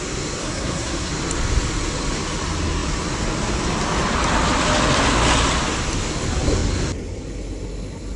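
A light truck passing on the road close by, swelling to its loudest about five and a half seconds in, over the steady hiss of a canister camping gas stove. The noise drops away abruptly about seven seconds in.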